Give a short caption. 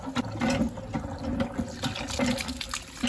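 Hand-pump tube well being worked: water pours from the spout through a cloth into plastic bottles, splashing and gurgling as they fill.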